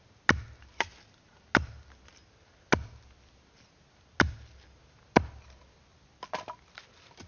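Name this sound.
axe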